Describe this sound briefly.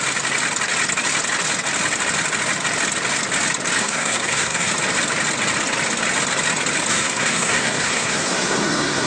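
Pratt & Whitney R-4360 28-cylinder four-row radial aircraft engine running.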